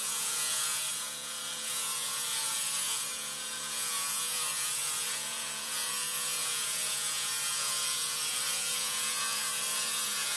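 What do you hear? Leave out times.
Power woodworking machine running while a long plank is fed across its spinning cutter: wood being cut, with a steady motor hum underneath.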